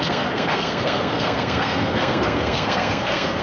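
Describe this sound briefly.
Loaded tank wagons of a freight train rolling past at close range: a steady rumble of steel wheels on rail with repeated clickety-clack over the rail joints and some wheel squeal.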